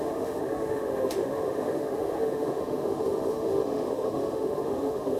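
Homemade foundry furnace running at full heat for an aluminium melt: a steady rushing noise from its burner, even in level, with a faint low hum under it.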